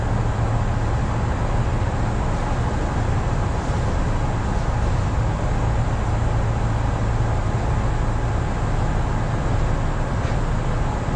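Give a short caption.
Steady hum of a stationary Kintetsu electric commuter train, heard from inside the cab: a low drone with faint steady higher tones from its onboard equipment.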